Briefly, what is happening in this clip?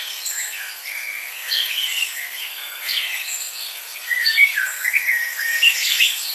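Small birds chirping and calling, with many short, quick chirps and whistles overlapping throughout over a faint steady hiss.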